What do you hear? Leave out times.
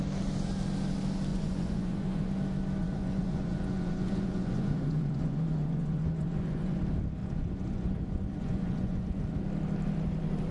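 Motorboat engines drone steadily as fishing boats run past at planing speed.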